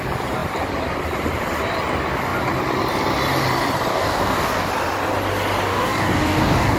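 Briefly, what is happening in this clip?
Street traffic passing close by.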